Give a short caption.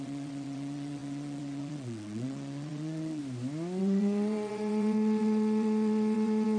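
Small combustion engine of a Modeltech Magic model aeroplane running while held on the ground. It holds a steady pitch.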